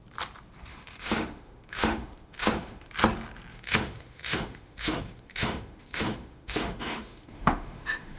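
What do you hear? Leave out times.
Kitchen knife chopping green onions and ginger on a wooden cutting board. A few spaced strokes come first.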